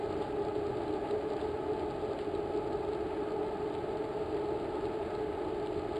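A steady mechanical drone, even in level, with its strongest part a low-middle hum.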